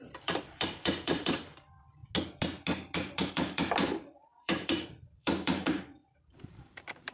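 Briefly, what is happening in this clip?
A hammer striking metal, most likely a bolt being driven up through a wooden boat's bottom from underneath.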